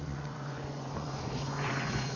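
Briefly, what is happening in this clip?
OMP Hobby M1 mini RC helicopter in flight, its direct-drive brushless main and tail rotors giving a steady, even-pitched hum at the normal head speed of stabilised mode, below idle-up speed.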